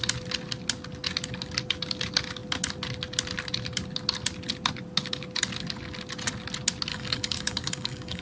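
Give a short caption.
Continuous fast typing on a PC keyboard, keys clicking in quick, uneven runs without a break.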